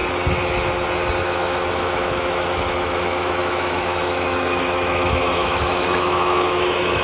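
Hyundai HYB80 pressure washer running steadily with a motor whine, its jet hissing as it sprays water through a foam cannon onto a car's side panels.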